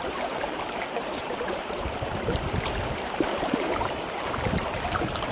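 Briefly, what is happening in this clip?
Steady rush of a flowing river current, an even hiss of moving water with a few faint ticks and splashes.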